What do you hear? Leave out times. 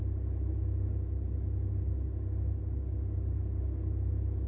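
Large diesel engines of Komatsu mining machines, a PC2000 hydraulic excavator and an HD785-7 haul truck, running with a steady low rumble and a few even hums above it.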